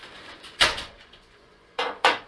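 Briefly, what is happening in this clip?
A tube and small parts being handled and set down on a workbench.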